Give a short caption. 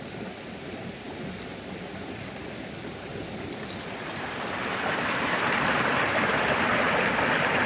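Mountain stream water running over rocks, a steady rushing.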